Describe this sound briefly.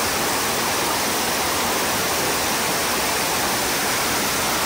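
Waterfall pouring: a loud, steady rush of falling water.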